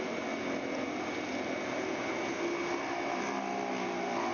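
Steady mechanical drone with several held low tones, like an idling engine; some of the tones shift a little about three seconds in.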